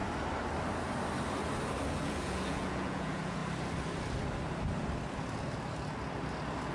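Road vehicles running nearby, with a steady low engine hum over traffic noise. A single short thump comes about four and a half seconds in.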